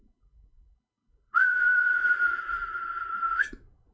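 A person whistling one long, steady note of about two seconds, starting about one and a half seconds in and rising slightly just as it stops.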